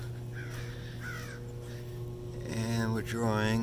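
A plug-and-play hot tub's jet pump running on low, a steady electric-motor hum. About three seconds in, two short drawn-out calls sound over it.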